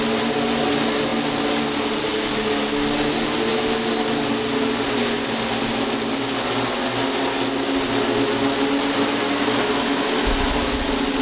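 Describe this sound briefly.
X8 coaxial multirotor (eight motors on a 450-size quad frame) hovering: its electric motors and propellers make a steady buzzing whine with a hiss over it, the pitch wavering slightly as the motors change speed to hold it in the air.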